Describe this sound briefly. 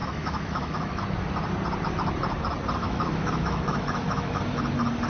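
White-breasted waterhen calling: a long, fast, unbroken series of repeated croaking notes.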